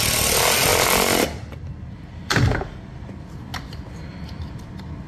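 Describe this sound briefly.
Cordless electric ratchet on the hold-down bolt of an engine's number-two ignition coil: a couple of short blips.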